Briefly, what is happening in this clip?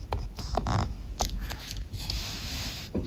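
Ballpoint pen tip scratching across paper as kanji are written stroke by stroke: faint short scratches with brief pauses between them, and small clicks scattered through.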